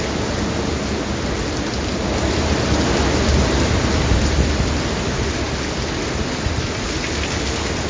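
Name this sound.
wind and rain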